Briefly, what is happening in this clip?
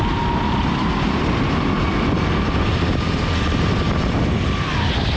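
Racing go-kart running at speed.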